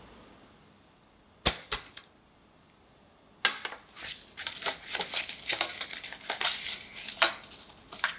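A sharp knock and two lighter taps about one and a half seconds in, then parchment paper crinkling and rustling as it is pressed in to line a square stainless steel mold.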